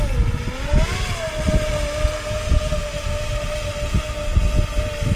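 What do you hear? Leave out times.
DJI Phantom 3 Professional quadcopter hovering.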